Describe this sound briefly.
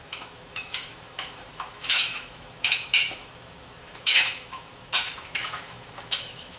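Screwdriver and steel internal parts clinking and scraping inside a TH400 automatic transmission case.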